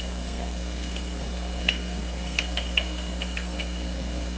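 A cockatiel's claws and beak tapping on a wooden tabletop: a scattering of light, irregular clicks, with the clearest one about one and a half seconds in, over a steady low hum.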